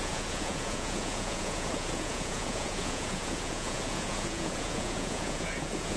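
Muddy floodwater rushing across a road in a loud, steady, unbroken wash of water noise.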